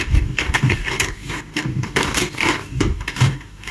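Macramé cord rustling and scraping as hands pull strands through and tighten knots, a run of irregular short rustles.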